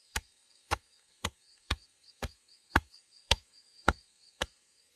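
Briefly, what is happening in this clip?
Machete chopping hollow bamboo poles.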